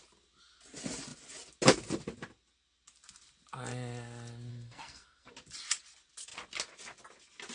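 Plastic-bagged comic books being fanned and handled on a wooden table: crinkling of the bags, with one sharp tap about one and a half seconds in, the loudest sound. About three and a half seconds in, a man's voice holds a steady hum for about a second.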